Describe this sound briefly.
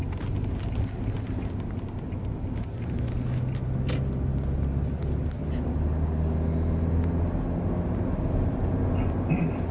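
Car engine and road rumble heard from inside a moving car's cabin.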